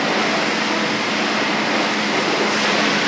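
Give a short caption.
Steady rushing background noise with a faint low hum underneath, unchanged throughout; typical of air handling or machinery in a garage bay.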